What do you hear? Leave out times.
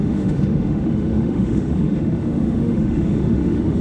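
Steady cabin noise of a Boeing 737-800 on the ground at taxi power: its CFM56-7B engines running near idle, heard inside the cabin as a low, even rumble with faint steady whining tones above it.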